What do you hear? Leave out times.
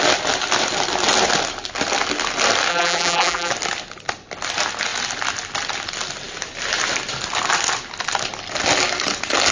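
Clear plastic bags of LEGO pieces being handled and crinkled.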